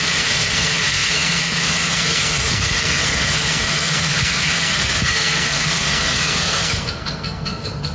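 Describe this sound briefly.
Miniature steam locomotive in the distance: a faint, regular pulsing.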